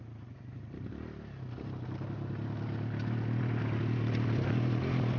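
Kawasaki KLX 140G dirt bike's 144cc air-cooled single-cylinder four-stroke engine running at a steady pitch as the bike comes down the trail toward the microphone. It grows steadily louder and passes close by near the end.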